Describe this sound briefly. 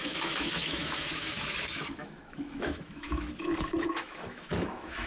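Kitchen faucet running into a stainless steel sink while gloved hands rinse under the stream.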